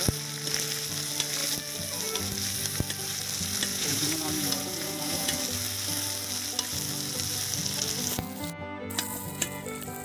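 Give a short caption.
Sliced onions sizzling in hot mustard oil in a kadai as they are stirred.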